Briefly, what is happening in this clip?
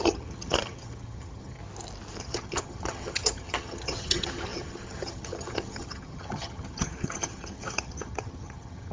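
Close-miked chewing of a mouthful of sushi roll.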